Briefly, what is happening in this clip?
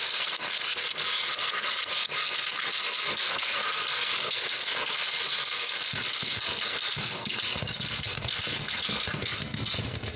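Dozens of glass marbles rolling down a wooden wavy-groove marble run: a dense, continuous clatter of marbles clicking against each other and the wood over a low rumble.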